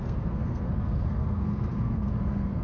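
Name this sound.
car interior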